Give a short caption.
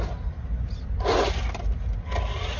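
Small electric RC monster truck driving off in two short throttle bursts, its motor and tyres on asphalt.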